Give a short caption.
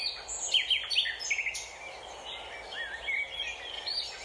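Small birds chirping and singing in a busy, overlapping chorus of short high calls and trills, over a steady outdoor background hiss.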